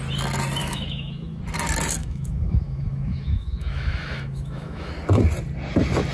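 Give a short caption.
A few light knocks and scrapes of hand tools on stone and mortar as a spirit level is set on a bedded stone, over a low steady hum.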